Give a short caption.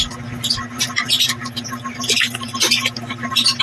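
Eating sounds: chewing and mouth smacks with fingers picking rice and chicken off a plate, heard as many small irregular clicks and ticks over a steady low hum.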